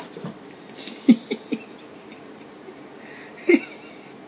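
A kitten pouncing and tumbling on a hard case: a flurry of soft thumps and scrabbling at the start, three sharp knocks in quick succession about a second in, and one more knock with a brief rustle near the end.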